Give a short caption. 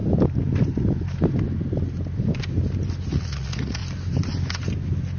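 Steady low drone of an idling diesel truck engine.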